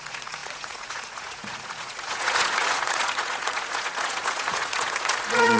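Audience applauding, swelling to a peak about halfway through and then thinning out. A flute starts playing just before the end.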